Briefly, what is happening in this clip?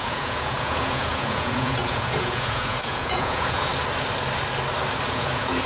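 Gram-flour fafda strips deep-frying in hot oil in a kadhai, a steady sizzle, with a few light clinks of a metal slotted spoon against the pan as the strips are moved.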